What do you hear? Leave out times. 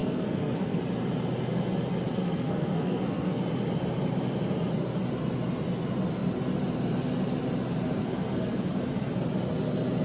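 A light plane's engine and propeller drone, heard from inside the cabin in flight. The drone holds steady and unchanging throughout.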